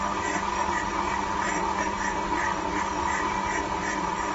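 Dremel rotary tool running steadily with a high whine, its bit worked against the steel teeth of a gearbox gear to clean out dirt and rust, with a light scratching stroke repeating two or three times a second.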